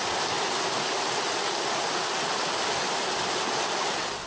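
Creek water flowing, a steady rushing hiss that cuts off abruptly near the end.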